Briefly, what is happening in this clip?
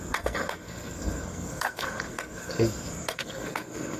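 Single hand claps in front of the stepped pyramid of El Castillo, about eighteen sharp claps at uneven intervals. Each clap is answered by the staircase's short chirping echo, the well-known bird-like echo of the pyramid. A steady high insect drone runs underneath.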